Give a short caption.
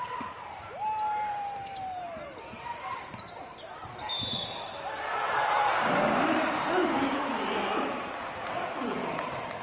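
Live basketball game sound in a crowded gym: a steady hubbub of crowd voices, with a basketball bouncing on the hardwood court.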